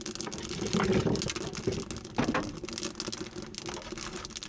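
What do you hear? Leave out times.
Wood fire crackling in a small wood stove: irregular sharp pops and ticks.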